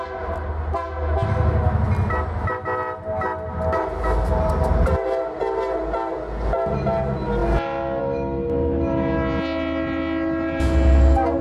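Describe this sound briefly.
Diesel locomotive air horns blowing repeated multi-note chords over the noise of a passing train.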